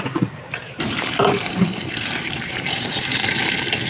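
Boiling water poured in a steady stream into a metal cooking pot over chicken, onions and spices, a gushing pour that starts about a second in and fills out toward the end. One sharp knock sounds just after the pour begins.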